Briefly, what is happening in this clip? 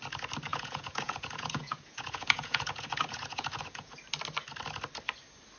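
Typing on an Mstone Groove T87A tenkeyless mechanical keyboard fitted with tuned Gateron silent brown switches.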